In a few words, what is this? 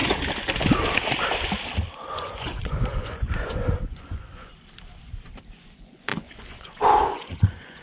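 fish splashing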